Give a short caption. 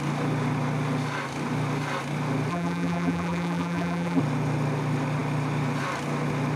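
Small engine driving a grass-chopper (chaff cutter) as its blades chop dry rice straw fed in by hand.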